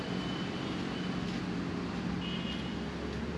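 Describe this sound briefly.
Steady city road traffic: cars and other motor vehicles passing on the road alongside.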